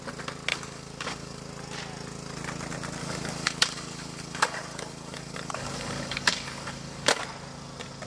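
Skateboard rolling on concrete, with several sharp clacks of the board striking the ground from about three and a half seconds in. A steady low hum runs underneath.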